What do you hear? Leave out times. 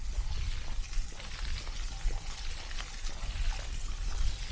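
Steady rushing, splashing water noise, with a deep irregular rumble underneath.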